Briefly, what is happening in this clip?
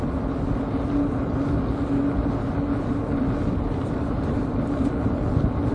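Steady rolling and wind noise from a bicycle moving along an asphalt road, with a constant low hum underneath.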